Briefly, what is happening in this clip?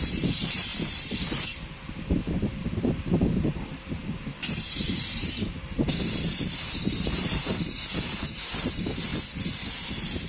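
Steam cleaner wand hissing as it jets steam onto a fabric car seat, over a steady low rumble.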